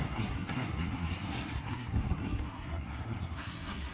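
Short local freight train rolling slowly past, its car wheels clicking over the rail joints, under a steady low rumble.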